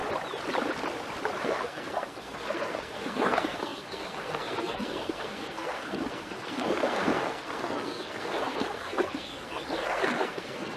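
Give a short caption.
Hand squeezing and folding wet, sticky pita dough in an aluminium pot.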